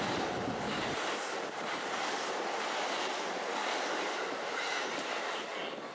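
A JR East E233 series electric train running past the platform, its wheels clicking over the rail joints. The deep rumble drops away suddenly about a second in, and the sound fades over the last couple of seconds.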